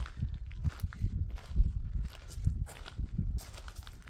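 Footsteps crunching on gravel at a steady walking pace.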